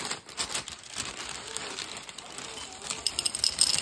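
Clear plastic bag crinkling as it is pulled open, then small round cereal pieces pouring and rattling into a ceramic bowl, a quick patter of clicks that gets louder about three seconds in.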